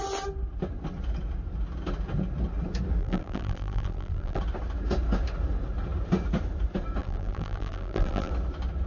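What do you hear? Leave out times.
Heritage train running along the line, heard from inside the driver's cab: a steady low rumble with scattered clicks of the wheels over the rail joints.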